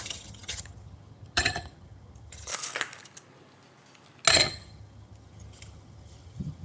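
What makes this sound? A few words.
ice cubes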